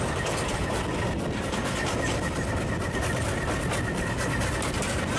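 Train running in pouring rain, heard from an open carriage balcony: a steady, loud noise of the NZR Ww-class steam tank locomotive working ahead and the carriages on the rails, mixed with rain and wind on the microphone.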